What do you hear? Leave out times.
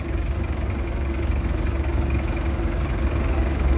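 Forklift engine idling steadily: a low rumble with a steady hum above it.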